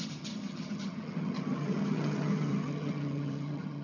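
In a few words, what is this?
vehicle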